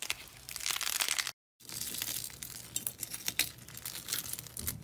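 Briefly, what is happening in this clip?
Hands squeezing, folding and stretching slime, giving irregular bursts of sticky crackling, crinkling and popping.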